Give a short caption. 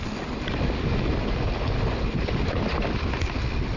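Wind buffeting the helmet or chest camera's microphone as a mountain bike runs down a damp dirt trail, with the rumble of knobby tyres over the ground and a few sharp clicks and rattles from the bike hitting bumps.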